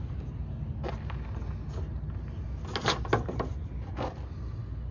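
A steady low background rumble, with a few brief, soft rustles as a rolled cotton-ball-and-wood-ash fire roll is handled and pulled apart between the fingers; the rustles cluster a little after the middle.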